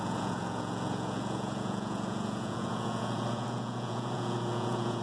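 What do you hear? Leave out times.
Craftsman garden tractor's 26 HP Kohler Courage Pro V-twin engine running steadily under load while climbing a steep grass slope.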